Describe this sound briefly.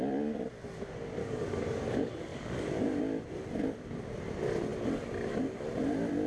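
Off-road trail motorcycle engine being ridden hard, revving up and falling back again and again as the throttle is opened and shut through the turns, heard from the rider's helmet.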